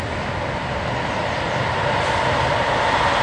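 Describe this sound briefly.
Freightliner container train rolling over a railway bridge.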